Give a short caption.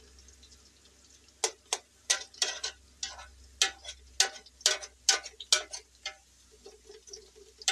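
Kitchen utensils knocking against dishes.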